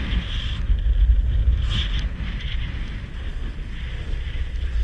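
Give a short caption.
Wind buffeting the microphone while skis hiss and scrape over groomed, packed snow.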